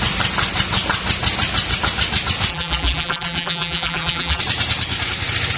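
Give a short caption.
Band sawmill running as teak logs are fed through it.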